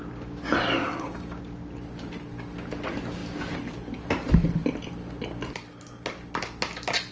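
A metal fork scraping and clicking against a black plastic takeout tray, with wet, close-up eating sounds and a low thump about four and a half seconds in. The clicks come quickest near the end.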